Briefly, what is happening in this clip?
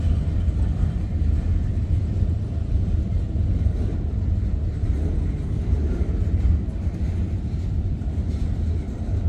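Freight train cars (steel gondolas and a boxcar) rolling past at close range: a steady low rumble of steel wheels on the rails, with a few sharp clicks.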